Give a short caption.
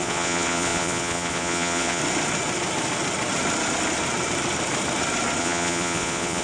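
2000 Dodge Neon four-cylinder engine idling steadily with cylinder three's plug wire pulled off the coil. This is a cylinder drop test, listening for the rpm change to judge each cylinder's contribution on an engine with a cylinder-one misfire.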